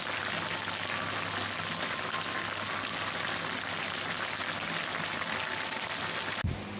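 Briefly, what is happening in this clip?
Soy-sauce braise of chicken offal, wings and feet boiling hard in a pan, a dense crackle of many small popping bubbles.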